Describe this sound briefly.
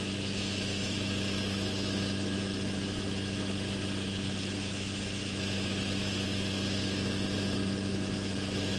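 Minitrike's small engine and propeller running at a steady cruise drone, with wind rushing over the microphone.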